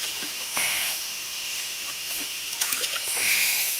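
Light water splashing and dripping as a large flathead catfish is lowered into the river by hand and released, with splashes about a second in and again near the end. Insects chirp steadily behind.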